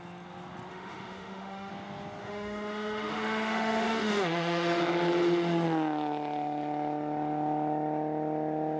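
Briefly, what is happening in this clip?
VW Golf III rally car's engine revving hard.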